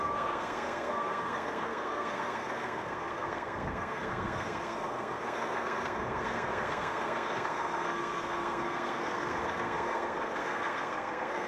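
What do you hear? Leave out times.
Mack Trident 535 tip truck's diesel engine running as the truck manoeuvres.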